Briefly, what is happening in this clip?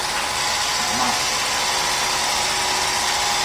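Film projector running with a steady mechanical whir and rattle.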